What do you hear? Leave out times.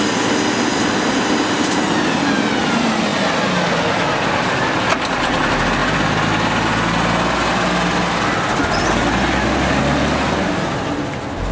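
Cummins L10 diesel engine of an early-1990s WhiteGMC WXLL manual side-load garbage truck running loud and steady, its pitch sliding down and back up a few times as the hydraulic packer cycles yard waste out of the hopper.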